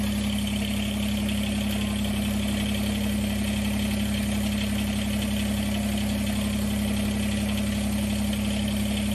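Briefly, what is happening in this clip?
Kubota BX23S compact tractor's small three-cylinder diesel idling steadily.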